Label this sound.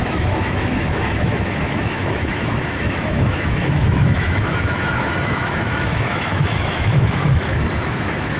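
motorcycle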